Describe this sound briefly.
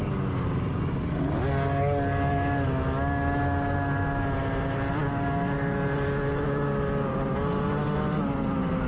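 Youth 50cc two-stroke dirt bike engines racing off-road. The engine note climbs steeply several times as the throttle is opened, holds high and eases back, over a steady low engine rumble.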